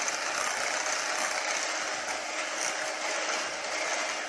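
Moulinex electric hand mixer running steadily, its beaters whisking cake batter of eggs, sugar and milk in a glass bowl.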